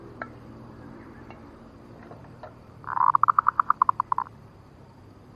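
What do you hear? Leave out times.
Zebra dove (perkutut) lure call, clear and sharp.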